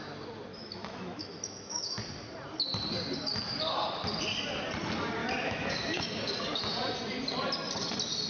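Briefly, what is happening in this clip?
Indoor basketball game: players and spectators shouting, their voices echoing in a large gym, with the ball bouncing on the court during play.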